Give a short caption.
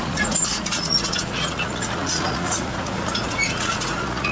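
Heavy truck engine running steadily.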